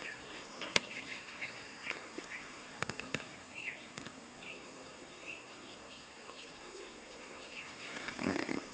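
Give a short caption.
Songbirds singing around a reedy pond: many overlapping short chirps and trills, fairly faint.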